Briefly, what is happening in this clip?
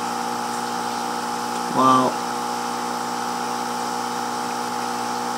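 Steady electrical hum with a stack of overtones, unchanging throughout.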